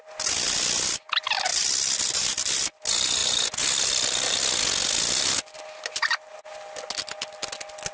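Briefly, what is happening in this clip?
Hand file rasping on a brass sheet frame, a loud steady hiss broken by a few short gaps, enlarging a slot.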